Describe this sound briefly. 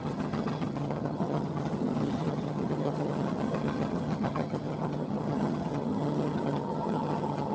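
Freight train of open-top hopper cars rolling past at close range: steady rumble and rattle of the cars, with a constant run of wheel clicks over the rail joints.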